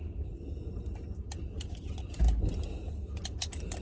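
Cartridges being pressed one at a time into a handgun magazine: a run of small, sharp, unevenly spaced clicks, with one dull thump about two and a half seconds in, over a steady low rumble.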